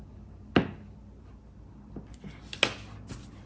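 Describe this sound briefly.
Handling of a small snap-off utility knife and a tissue on a hard tabletop.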